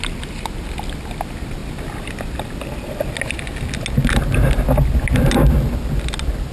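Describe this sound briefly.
Muffled water sloshing and scattered sharp clicks and knocks from a camera being handled underwater in a shallow stream.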